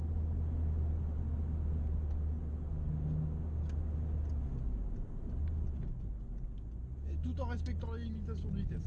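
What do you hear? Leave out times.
Honda Civic Type R EP3's four-cylinder engine with an HKS exhaust, heard from inside the cabin.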